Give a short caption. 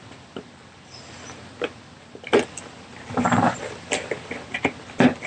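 Sharp crackles and clicks of plastic packaging being handled and pulled open, many in quick irregular succession.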